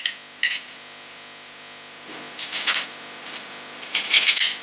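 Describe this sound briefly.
Chef's knife slicing bell peppers into thin strips on a wooden cutting board: quick runs of crisp cuts, each blade stroke tapping the board, with short pauses between runs.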